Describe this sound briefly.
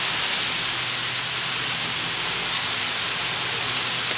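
Steady rush of water and spray, with a low, even engine drone beneath it that holds constant throughout.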